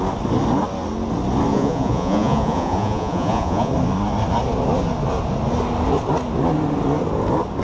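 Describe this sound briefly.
Off-road racing motorcycles revving and passing on a dirt trail, several engines overlapping, their pitch rising and falling as riders work the throttle.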